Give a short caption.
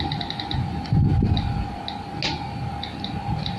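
iPad on-screen keyboard clicks.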